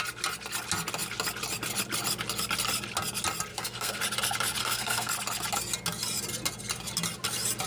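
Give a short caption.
Wire whisk beating milk and cream in a stainless steel saucepan to work in cinnamon, a rapid, continuous scratchy rattle of the wires against the pan.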